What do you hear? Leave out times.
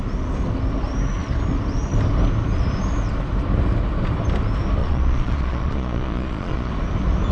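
Steady rumble of a bicycle ride: wind buffeting the microphone and tyres rolling over the street surface.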